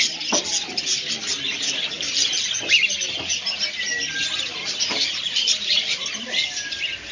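Many small caged birds chirping and twittering together in a dense, continuous chorus, with a few short whistled notes and an occasional light knock.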